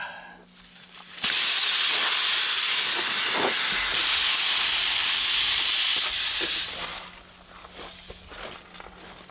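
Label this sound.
compressed air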